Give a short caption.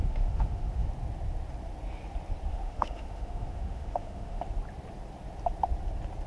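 Small wooden canoe moving on open water.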